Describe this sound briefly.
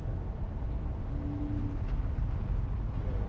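Steady low rumble of parking-lot traffic noise.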